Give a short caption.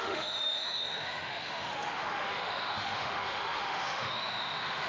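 Din of a crowded volleyball tournament hall: many voices mixed with volleyballs being hit and bouncing on the courts, echoing in the large room. Short high-pitched tones cut through it now and then.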